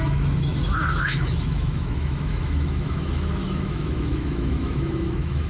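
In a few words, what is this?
puppy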